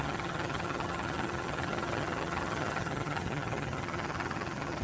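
John Deere 5510 tractor's three-cylinder diesel engine running steadily as the tractor drives forward, with a thin steady whine above the engine note.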